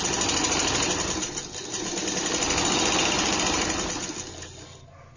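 Ordinary domestic sewing machine running a straight line of stitching along a fabric strip at a fast, even rhythm. It eases off briefly about a second in, picks up again, then slows and stops about four seconds in.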